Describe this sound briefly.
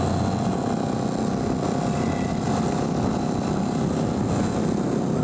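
Motorcycle and scooter engines droning steadily in road traffic, mixed with road and wind noise.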